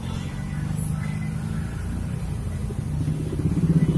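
Motor scooters passing on the road, their small engines running steadily. One grows louder as it passes close near the end.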